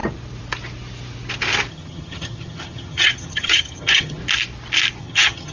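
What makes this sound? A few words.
pepper grinder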